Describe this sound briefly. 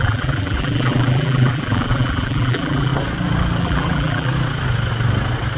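Toyota Hilux pickup's engine running with a steady low hum as the truck crawls over rocky ground.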